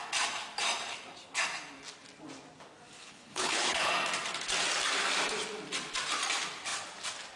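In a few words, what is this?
tamping rod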